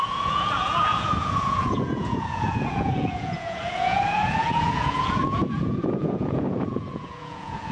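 A wailing siren, its pitch rising and falling slowly about once every five seconds, over a rumbling background of noise.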